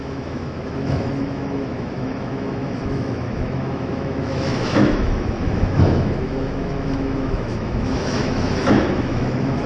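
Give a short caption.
A JCB 535-95 telehandler's diesel engine running while its hydraulic concrete mixer bucket turns and discharges concrete down its chute, with repeated clanks and knocks throughout.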